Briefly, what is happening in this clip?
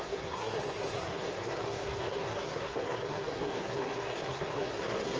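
Freight train of ethanol tank cars rolling past, a steady rumble of steel wheels on rail with repeated clacks as the wheels cross the track.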